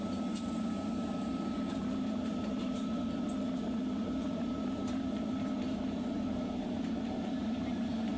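Workshop machinery running with a steady, loud drone and a thin high whine, with a few faint light clicks over it.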